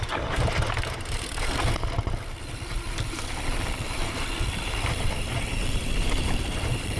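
Thrill Ravage 4.0 hardtail mountain bike riding down a dry dirt trail: tyres rolling over loose dirt, with the bike knocking and rattling over bumps. Wind rushes steadily over the camera's microphone throughout.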